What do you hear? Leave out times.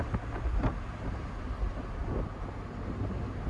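Mazda MX-5's four-cylinder engine running while the roadster is driven with the top down, heard from the open cockpit with wind buffeting the microphone and tyre and road noise. The engine note holds steady for a while.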